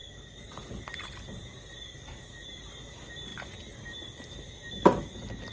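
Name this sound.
dog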